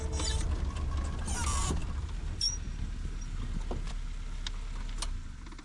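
Safari vehicle driving, its engine running as a steady low rumble with scattered clicks and rattles. The sound dies away quickly near the end.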